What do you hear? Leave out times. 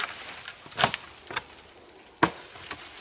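A machete chopping into thin tree trunks and branches.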